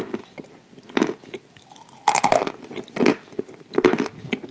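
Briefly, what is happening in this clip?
Crunchy cream-filled wafers being bitten and chewed close to a small microphone.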